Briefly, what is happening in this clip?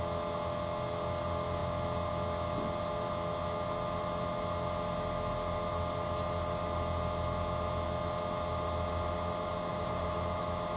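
A faint, steady electrical hum: several constant tones over a low hiss, with nothing else happening.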